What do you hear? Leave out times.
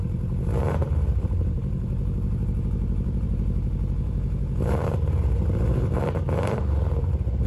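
Subaru Impreza STi RA's turbocharged flat-four idling cold through a Prodrive Group A exhaust back box. Rotational idle from a Link G4+ ECU makes the idle lumpy.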